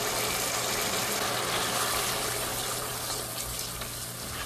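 Spice masala with sour yogurt sizzling in hot oil in a cooking pot while it is cooked down (koshano); a steady hiss that eases slightly toward the end.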